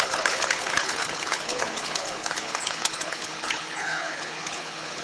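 Rapid sharp metal clicks and clanks of hand tools and parts being worked on a 1951 Jeep's running gear, under voices of onlookers and crew calling out.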